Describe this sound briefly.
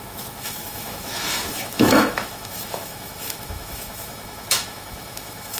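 Long fingernails scratching and picking at the scalp through thick hair, with scattered soft clicks and rustles. A wooden pick comb goes through the hair.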